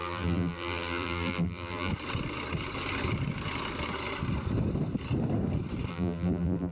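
Swaraj 855 FE tractor's three-cylinder diesel engine running steadily under load while it pulls a rotavator through the soil, with wind buffeting the microphone.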